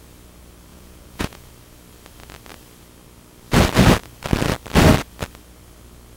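Steady hiss of an analogue FPV video link's audio channel, broken by loud bursts of crackling radio static: one short burst about one and a half seconds in, then a cluster of four or five a little past halfway.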